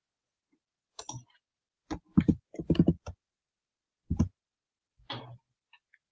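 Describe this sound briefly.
Computer mouse clicks and keyboard keystrokes in short groups.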